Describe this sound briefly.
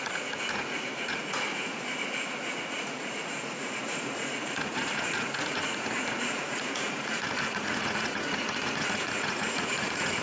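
Model railway trains running on the layout track: a steady mechanical running noise with a rapid clatter of wheels clicking over the rail joints.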